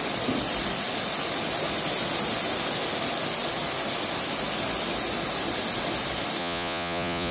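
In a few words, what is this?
frying oil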